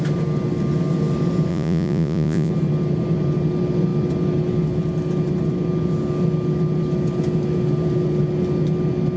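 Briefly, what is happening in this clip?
Steady drone inside the cabin of an Airbus A320 on the ground after landing.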